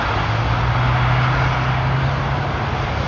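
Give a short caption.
Airbus A319 airliner's jet engines running at high power as it rolls along the runway, the noise loud and slowly easing.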